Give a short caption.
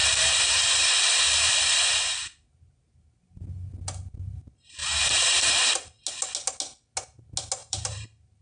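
FM radio static hiss from a Car Audio System HW-26249A car radio as it steps down the FM band, finding no station.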